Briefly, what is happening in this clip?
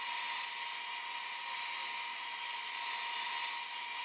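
CNC router spindle running steadily as it cuts curved framing ribs out of a sheet of baltic birch plywood: a constant high whine over hissing cutting noise.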